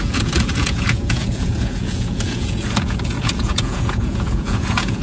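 Steady low rumble inside a car, with scattered small clicks and rustles from people eating fast food and handling its wrappers.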